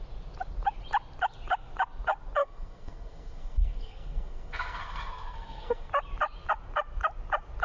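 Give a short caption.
Turkey yelping.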